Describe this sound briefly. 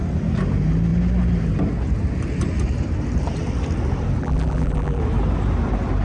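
Outdoor city street ambience: a steady low rumble of wind on the microphone and traffic, slowly growing louder, with faint voices and a few light clicks.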